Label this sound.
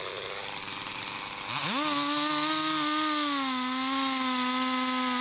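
chainsaw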